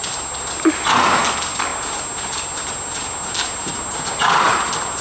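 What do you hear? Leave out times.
Paint mare's hooves trotting on soft arena sand: soft, regular hoofbeats.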